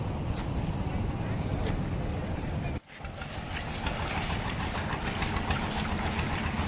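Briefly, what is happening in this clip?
Outdoor river ambience.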